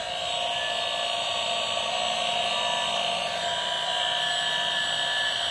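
Toy Husqvarna leaf blower's small battery motor whirring with a steady high whine, its pitch shifting a little just past halfway.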